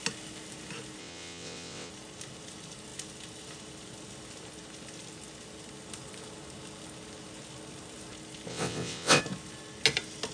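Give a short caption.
A cabbage-and-egg pizza base sizzles steadily as it fries in a pan. Now and then a utensil taps sharply against the pan or a glass bowl.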